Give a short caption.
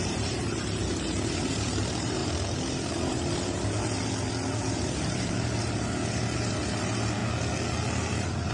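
Many riding lawn tractor engines running at once under throttle, a loud steady mechanical drone.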